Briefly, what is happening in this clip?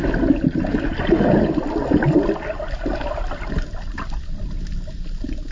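Underwater sound through an action camera's microphone while freediving: a steady low rumble of moving water.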